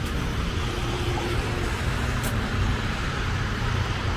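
Steady city street noise of car traffic on wet pavement: a low engine rumble under a constant tyre hiss.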